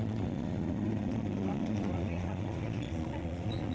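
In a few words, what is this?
bus engine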